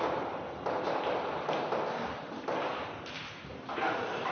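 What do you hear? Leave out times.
Pool balls clacking and rolling as they are gathered into a triangle rack on a pool table, with repeated thuds of balls knocking together and against the wood.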